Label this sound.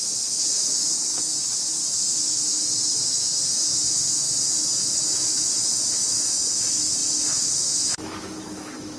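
insects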